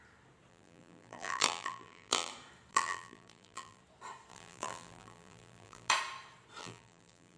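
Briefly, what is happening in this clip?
A spoon scraping and clinking against a non-stick frying pan as cooked okra stir-fry is scraped out onto a plate.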